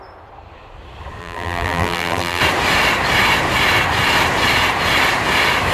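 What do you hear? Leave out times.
A train passing close by on the line.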